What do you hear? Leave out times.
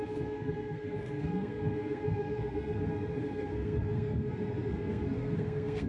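Moderus Beta MF20AC tram running along the track, with a steady electrical whine over the low rumble of the wheels on the rails.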